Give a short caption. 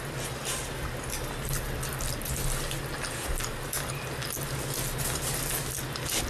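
Close-miked wet chewing and mouth smacking of people eating noodles, fried rice and gravy by hand and with a fork, with many small clicks and a steady low hum underneath. The sound drops out briefly a few times.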